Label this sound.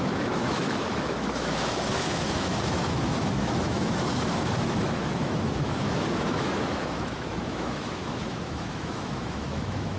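ocean waves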